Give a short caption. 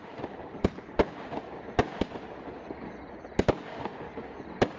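Total FX 'Celestial Magic' firework cake firing a continuous barrage.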